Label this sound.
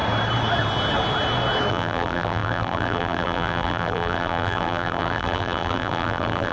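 siren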